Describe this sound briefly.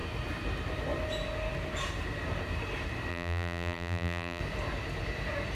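Taiwan Railways Tze-Chiang express train running at speed, heard from inside the carriage: a steady rumble of wheels on rail with faint whining tones that drift slowly in pitch, and scattered short clicks.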